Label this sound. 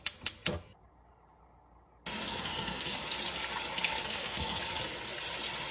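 water tap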